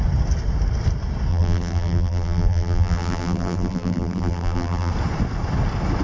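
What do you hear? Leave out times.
Car driving along a dirt road: a steady low rumble of tyres and engine, with wind rushing over the microphone at the open side window.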